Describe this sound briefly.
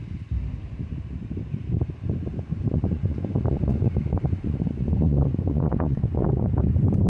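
Wind buffeting the microphone.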